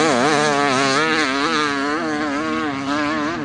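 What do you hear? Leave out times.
Motorcycle engine held at high revs while the rear wheel spins in loose sand, over a wide hiss.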